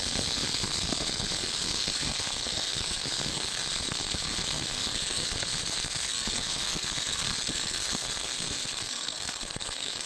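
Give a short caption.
Dazzle anar (flower-pot fountain firework) burning: a loud, steady rushing hiss of the spark jet with dense crackling running through it.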